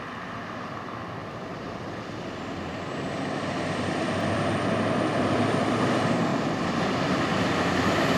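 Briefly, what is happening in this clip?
Scania R560's 16-litre V8 diesel pulling a semi-trailer past on a street.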